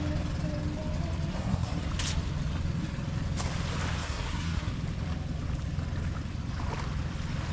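Boat engine running with a steady low drone.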